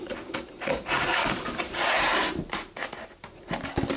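Plastic strip scraping as it is pushed along the moulded groove of a polystyrene hive-body side panel: two strokes, the longer and louder one about two seconds in, with a few light knocks.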